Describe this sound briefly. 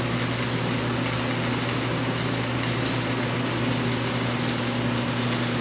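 DC stick-welding arc from a 1/8-inch E7014 electrode at 90 amps, crackling steadily like frying bacon: the sound of a good, stable weld.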